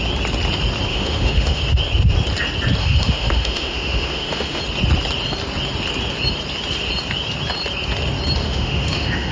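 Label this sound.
cricket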